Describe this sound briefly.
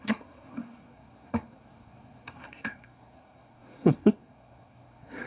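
Reloading press worked by hand to seat a bullet in a .30-06 rifle case: a series of sharp clicks and knocks.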